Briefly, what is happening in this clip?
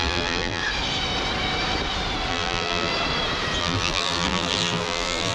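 Electric go-kart's motor whining, its pitch rising and falling again and again as the kart speeds up and slows, over a steady rushing rumble.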